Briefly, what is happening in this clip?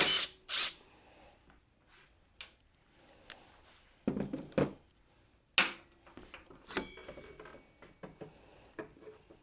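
Cordless power driver run in about a dozen short bursts, loosening and spinning out the bolts of a scooter's front disc brake caliper, with smaller knocks between the bursts.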